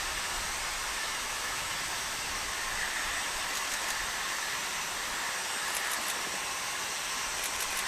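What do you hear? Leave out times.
BR Standard Class 4 4-6-0 steam locomotive hissing steam steadily as it moves slowly.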